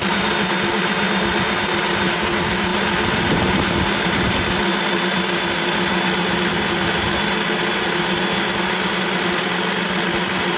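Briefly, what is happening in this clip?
Eibenstock electric diamond core drill motor running steadily with a constant hum, wet-drilling concrete with water fed to the bit.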